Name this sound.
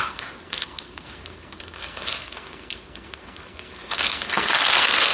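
paper wrapper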